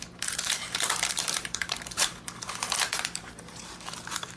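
Knife cutting through and prying up a slice of flaky, crumbly pot-pie crust: a run of irregular crisp crackles and clicks, densest in the first three seconds, then thinning out.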